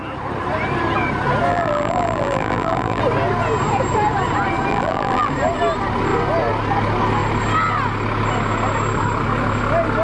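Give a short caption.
Fire truck sirens.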